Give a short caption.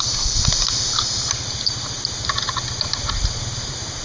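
Scattered small clicks and taps from something being handled.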